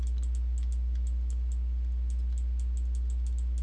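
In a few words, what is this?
computer mouse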